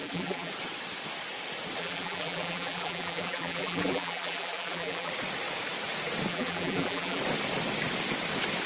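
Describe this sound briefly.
Water rushing steadily through a breach in a beaver dam and spilling over its crest. Brief knocks and splashes break through now and then as sticks are pulled out of the dam.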